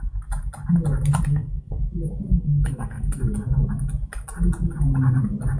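Pen stylus tapping and clicking on a drawing tablet during handwriting: a quick, irregular run of small clicks.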